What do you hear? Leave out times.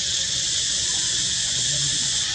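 Loud, steady insect chorus, a dense high-pitched drone.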